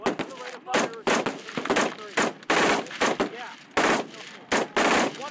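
Machine-gun fire in short bursts mixed with single shots, several rounds a second, with the longest bursts about two and a half, three and a half and four and a half seconds in.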